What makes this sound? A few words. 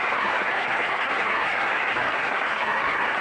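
applause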